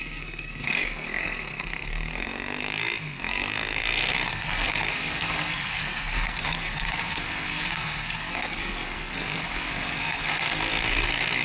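Dirt bike engine heard from the rider's helmet camera, revving up and down as the bike accelerates along a dirt trail, with scattered clatter and knocks from the bike over rough ground. The engine gets louder near the end.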